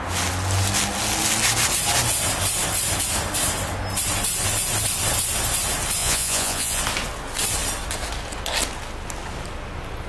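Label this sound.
plastic rustling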